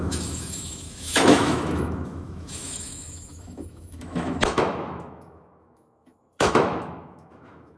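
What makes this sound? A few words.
gunshot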